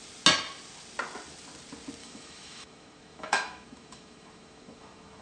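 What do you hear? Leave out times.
About ten irregular clinks and knocks of kitchen utensils against a glass mixing bowl, a waffle iron and a metal tray while waffle batter is spooned on and cooked waffles are lifted off.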